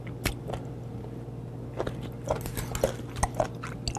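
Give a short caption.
Close-miked chewing of raw spoon worm (gaebul).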